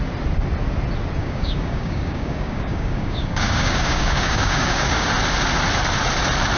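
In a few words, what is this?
fountain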